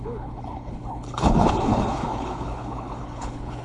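A person jumping into a swimming pool: one big splash about one and a half seconds in, with the water churning and settling after it.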